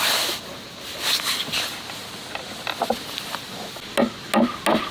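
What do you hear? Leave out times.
Hammer driving nails through wooden cleats into a plank panel.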